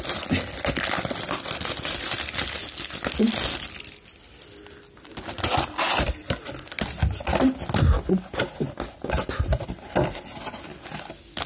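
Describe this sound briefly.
Cellophane shrink-wrap being torn and crinkled off a sealed hobby box of hockey cards, with scattered clicks and taps of handling.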